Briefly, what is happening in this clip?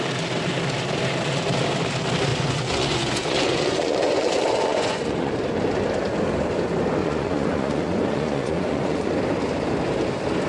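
OPW PDQ Tandem Surfline touchless car wash heard from inside the car.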